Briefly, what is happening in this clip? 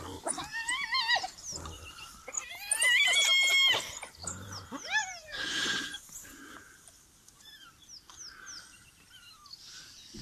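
African wild dogs and spotted hyenas squabbling over a kill: a busy run of high-pitched squeals, whines and twittering calls.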